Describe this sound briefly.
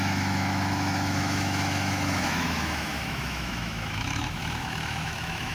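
Diesel engines of two Mahindra tractors, chained in tandem, running hard as they try to pull a soil-loaded trolley out of a rut.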